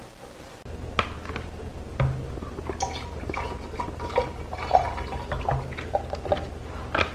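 Liquid concentrate being poured from a plastic bottle into a partly filled plastic pump-sprayer tank, with light plastic clicks and knocks as the bottle is handled and a louder knock near the end.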